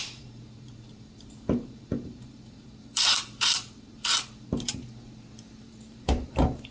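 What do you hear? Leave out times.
Hand-tool handling on a small RC-truck screw.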